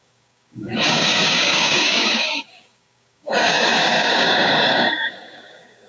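A woman's slow, deep breath, audible into a close microphone: a long drawn-in breath of about two seconds, a short pause, then a long breath out of about the same length.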